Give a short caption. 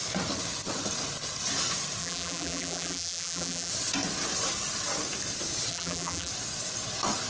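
Raw chicken pieces sizzling and frying in hot masala with ghee and butter, while a metal ladle stirs them round the metal pot with scattered scrapes and knocks.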